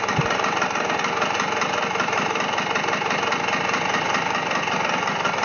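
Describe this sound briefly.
Vespa PX200's single-cylinder two-stroke engine running.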